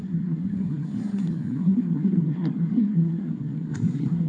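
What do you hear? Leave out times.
Steady low background rumble picked up by an open call microphone.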